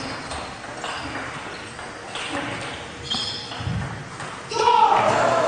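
Table tennis rally: the plastic ball clicks sharply off bats and table, with short high squeaks of shoe soles on the court floor. About four and a half seconds in comes a louder voice call that falls in pitch, a shout as the point ends.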